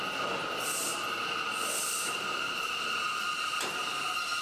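Bombardier R179 subway train pulling into the station and slowing to a stop, its running rumble overlaid by a steady high-pitched squeal. Soft hissing puffs come about once a second at first, and a single sharp click sounds near the end.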